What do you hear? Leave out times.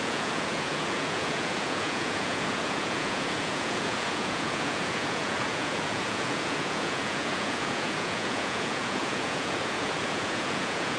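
Rushing water of a mountain headwater stream: a constant, even hiss with no change in level.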